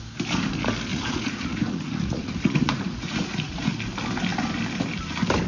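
Fizzy cola gushing and splashing from a freshly opened large bottle, a steady rushing of liquid broken by a few sharp clicks.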